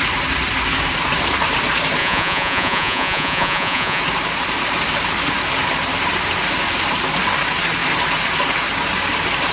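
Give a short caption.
Steady rush of running water in a fish-fry tank, even and unbroken, with a faint steady tone underneath.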